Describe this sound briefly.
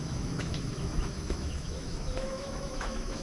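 Steady high-pitched insect chorus of cicadas and crickets.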